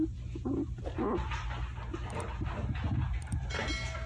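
A newborn German shepherd puppy, five days old, giving short squeaks and grunts, several in the first second and a half, the loudest a rising squeak about a second in. A steady low hum runs underneath, and there is a click near the end.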